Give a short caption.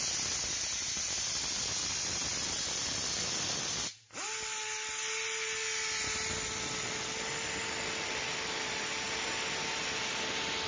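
Portable in-situ crankshaft grinder working on a crankpin journal of a MAN B&W 9L27/38 engine crankshaft.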